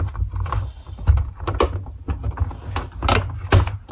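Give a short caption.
Rapid, irregular clicks and taps of a screwdriver and fingers working on a Schutt F7 football helmet's plastic shell and face mask as the face-mask screws are fitted into their T-nuts.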